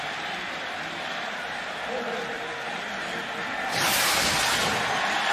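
Steady stadium crowd hubbub. About three and a half seconds in, a broadcast whoosh sweeps through as the ESPN replay wipe graphic crosses the screen. After it the crowd is louder.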